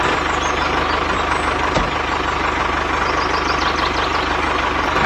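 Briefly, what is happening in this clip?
DIY mini toy tractor running steadily while pulling a small trailer, with a constant whine over a fine, even engine-like pulsing.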